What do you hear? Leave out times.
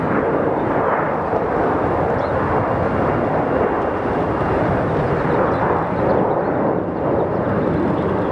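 Jet engine noise, a steady loud rush from airliners on the runway.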